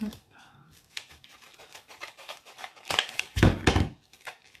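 Packaging being torn open and crinkled by hand: a run of short crackles and rips, loudest in a burst about three seconds in.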